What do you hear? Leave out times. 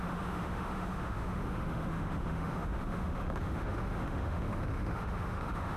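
DJI F550 hexacopter's motors and propellers running steadily and loudly, heard from the camera on board, as a dense rushing whir with a steady low hum.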